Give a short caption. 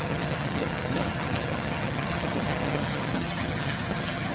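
Open gondola wagons of a freight train rolling past: a steady rumble and clatter of steel wheels on the rails, with a thin wheel squeal coming and going.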